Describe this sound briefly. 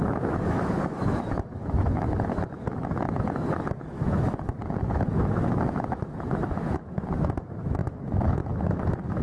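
Aerial firework shells bursting in quick succession, many booms and crackles running together into a continuous rumble.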